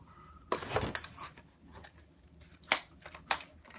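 Handling noises from small objects: a short rustle about a second in, then two sharp clicks about half a second apart near the end.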